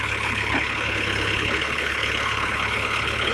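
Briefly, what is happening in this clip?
Case 851EX backhoe loader's diesel engine idling steadily, with a few sharp metal clanks as its bucket works against the concrete mixer's tow frame.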